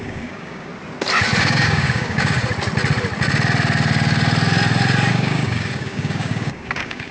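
A motor vehicle's engine running close by. It comes in suddenly about a second in, stays loud for several seconds, then fades away near the end.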